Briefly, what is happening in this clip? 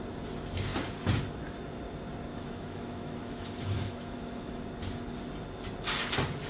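Wooden art easel being handled and set up.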